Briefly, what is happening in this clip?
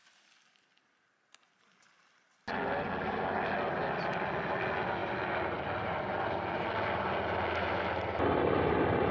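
Search-and-rescue helicopter flying overhead, its rotor and engine making a loud, steady, layered drone.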